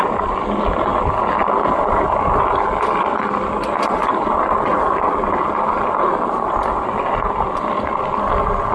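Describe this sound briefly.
Electric bike tyres rolling steadily over a crushed-stone rail trail, a continuous gritty hiss with scattered small clicks.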